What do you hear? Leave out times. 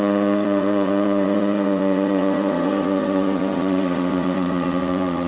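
Federal Signal STH-10B omnidirectional outdoor warning siren sounding its steady alert tone, a single loud, rich tone whose pitch sags slowly and evenly downward.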